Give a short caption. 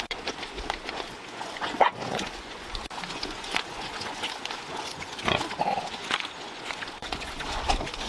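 Pigs and dogs feeding together from woven baskets of rice and greens.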